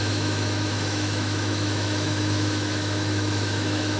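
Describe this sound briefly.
Sugar pulverizer grinding mill running steadily under load as sugar is fed into its hopper: a steady, loud motor hum with a faint high whine.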